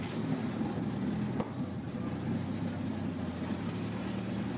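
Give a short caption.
Big multi-cylinder engine of a vintage racing car running through short open stub exhausts, idling unevenly with the revs rising and falling.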